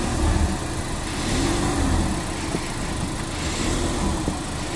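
Car engines running at crawling speed as two cars creep past each other, over a steady low rumble.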